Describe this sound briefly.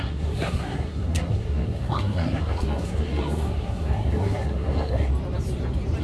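Noisy passenger train running, heard from on board as a loud, steady low rumble, with indistinct voices talking over it.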